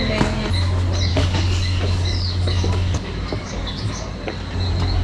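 Birds chirping: a short chirp repeats about three times a second, with a few quick gliding calls over it, above a steady low hum.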